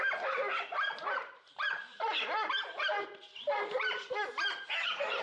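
Dogs barking rapidly and repeatedly, with short yelping calls mixed in and brief lulls about two and three and a half seconds in.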